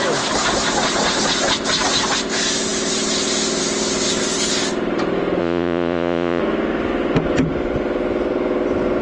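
An engine running steadily at idle. A loud hiss lies over it for the first half and stops abruptly about halfway through. Two short knocks come near the end.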